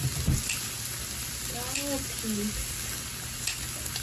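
Marinated meat sizzling steadily on an electric contact grill. Metal tongs and kitchen scissors click sharply against the grill plate three times as the strips are cut and turned.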